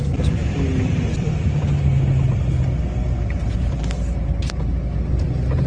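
Car engine and road rumble heard from inside the cabin while driving, a steady low drone with a few light clicks and rattles.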